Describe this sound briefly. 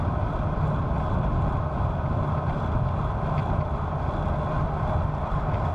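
Steady rush of wind over a bike-mounted action camera's microphone while riding a road bike, mixed with road and tyre noise.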